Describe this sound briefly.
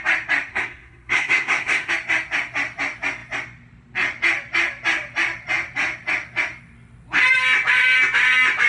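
Acrylic duck call, the Black River Duck Calls Tyrant, blown in about seven runs of rapid quacks.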